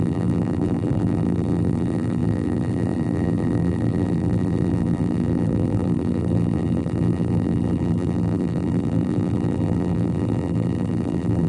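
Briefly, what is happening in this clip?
Steady jet-airliner cabin noise from an Airbus A321 in flight: an even, deep rumble of its CFM56 engines and the airflow, with a faint high whine over it that does not change.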